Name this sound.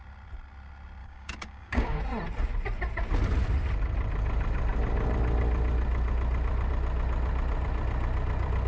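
aircraft engine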